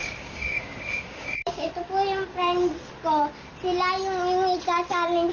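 A high-pitched beeping tone, about two beeps a second, breaks off suddenly about one and a half seconds in. Then a child sings long held notes that step up and down in pitch.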